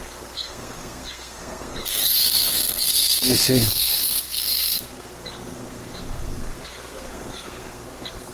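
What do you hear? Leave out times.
Operating-room sounds: faint, evenly spaced beeps from a patient monitor, with scattered knocks from instruments being handled.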